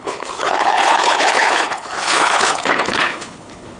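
Cordless drill-driver driving a SPAX full-thread wood screw through a metal post-base fitting into a wooden pillar, in two runs of about a second each with a short break between.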